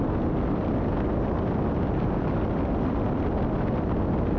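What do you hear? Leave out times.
Steady rush of wind on the microphone mixed with road and tyre noise from a car driving along a street.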